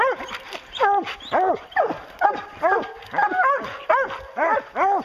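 Hounds barking over and over at the foot of a tree, about two loud bawling barks a second, more than one dog at once: the tree bark of hounds that have treed a bear.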